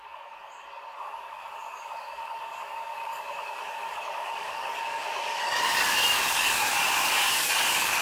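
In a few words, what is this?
freight train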